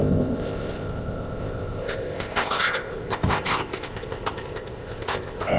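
Water pouring into flour in a steel dough-mixer trough, then a run of metal clanks and knocks as the mixer's hinged steel lid is pulled shut and latched; just before the end the mixer starts running with a steady hum.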